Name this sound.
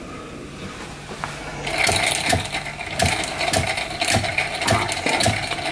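model steam engine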